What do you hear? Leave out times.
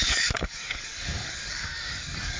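Zip-line trolley pulleys running along the steel cable: a steady high whine that slowly rises in pitch as the rider picks up speed, over a low wind rumble.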